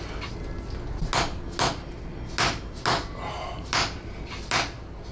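Mallet striking a rod held against a man's back in a hammer-and-rod chiropractic adjustment. There are seven sharp clacks, irregularly spaced, some in quick pairs, beginning about a second in.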